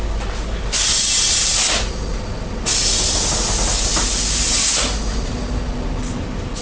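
Compressed air hissing from an air chuck into the valve stem of a small lawn-tractor tire: a burst of about a second, a longer one of about two seconds, each ending in a louder spurt, and a short burst near the end, over a steady low hum.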